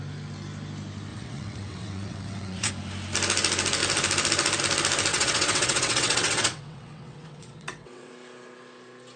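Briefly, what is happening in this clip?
Cordless impact driver driving screws into the wall to fix a camera bracket.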